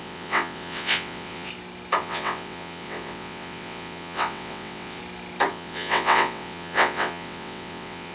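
Small adjustable wrench clicking against the steel feed handles and hub of a drill press as the handles are tightened: about a dozen sharp, irregular clicks in small clusters, over a faint steady hum.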